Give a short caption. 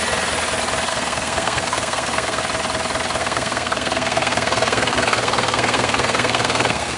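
Volkswagen 1.9 TDI (AFN) four-cylinder turbodiesel engine running at a steady idle with diesel knock on its first start.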